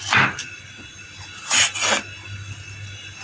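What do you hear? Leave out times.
Crinkle-cut knife chopping down through raw potato onto a wooden cutting board: about six separate, unevenly spaced chops.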